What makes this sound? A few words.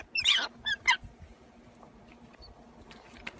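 hawk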